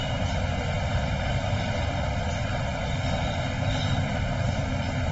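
Steady background noise, a low rumble with faint hiss, unchanging throughout.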